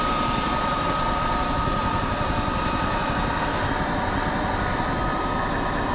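Helicopter sound: a steady rushing rotor noise with a high whine running through it, easing slightly near the end.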